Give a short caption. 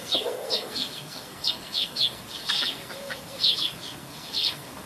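Small birds chirping rapidly and almost without pause, with baladi village chickens clucking softly a few times underneath.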